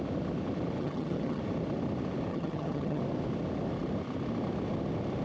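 Royal Enfield Classic 350's single-cylinder engine running steadily at cruising speed, heard from the rider's seat.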